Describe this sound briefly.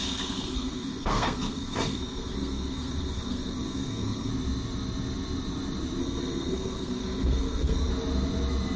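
Cab of an NS SGMM Sprinter electric multiple unit pulling away from a stop.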